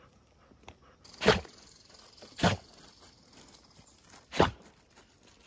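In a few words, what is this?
knock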